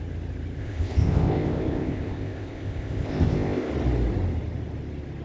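Toyota Innova's petrol four-cylinder engine given two light throttle blips, one about a second in and another around three seconds, each rising from idle and settling back. The engine is in stock form, with no throttle add-on module plugged in.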